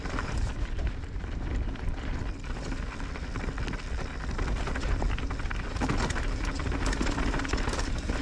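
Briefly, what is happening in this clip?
Mountain bike descending a dirt singletrack at speed: tyres rolling over the dirt, with many short knocks and rattles from the bike over bumps. Wind buffets the camera microphone throughout as a steady low rumble.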